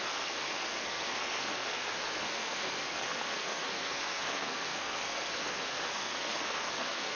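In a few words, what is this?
static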